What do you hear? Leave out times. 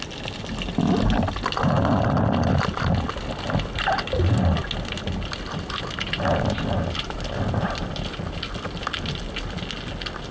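Underwater sound picked up by a camera on a speargun.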